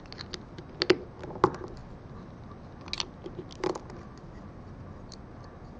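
Plastic Lego bricks clicking and snapping together as they are pressed onto a stack by hand: a handful of sharp clicks with light ticks of handling between, a pair about a second in and another pair about three seconds in.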